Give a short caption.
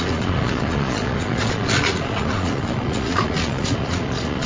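Kitchen knife cutting and scraping around the bone of a raw chicken drumstick on a cutting board: faint scraping with a few small clicks, over a steady low background hum.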